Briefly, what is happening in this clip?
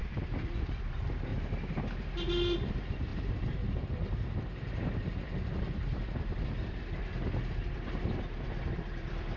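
Engine and road noise of an SUV heard from inside its cabin on a rough concrete road.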